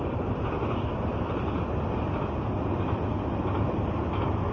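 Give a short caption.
BNSF double-stack container train rolling past at speed, picking up speed after cresting a grade.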